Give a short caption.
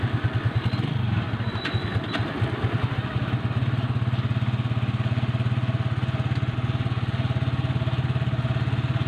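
Motorcycle engine running steadily while riding, heard from on the bike.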